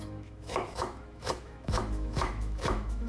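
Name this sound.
knife chopping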